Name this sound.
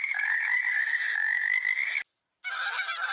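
goose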